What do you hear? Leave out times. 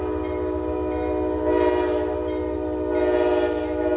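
Amtrak GE Genesis P42DC diesel locomotive running hard past a grade crossing while the crossing bell rings.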